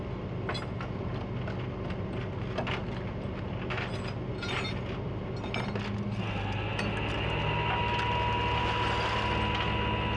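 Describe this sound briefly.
A vehicle engine idling with a steady low hum, under scattered sharp clanks, knocks and scrapes of metal and debris, with faint voices.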